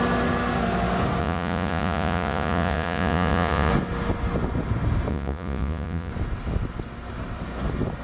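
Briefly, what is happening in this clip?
The Kubota V3307 3.3 L four-cylinder turbo diesel of a 2011 Bobcat T650 tracked skid steer is running, with a steady hum and whine.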